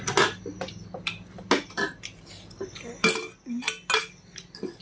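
Cutlery clinking and scraping against a plate or bowl while eating, a string of irregular sharp taps, some of them ringing briefly.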